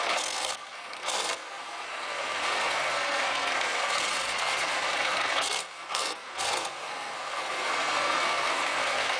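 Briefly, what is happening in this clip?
Soviet V-2 38-litre V12 diesel engine from a T-34/85 tank, running loud on a test stand.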